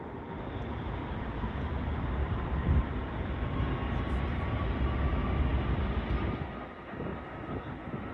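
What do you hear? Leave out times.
Jet airliner engines at a distance.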